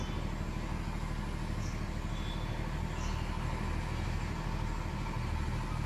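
Steady low electrical hum at mains frequency, 50 Hz with its overtones, from a home inverter running its 50 Hz output.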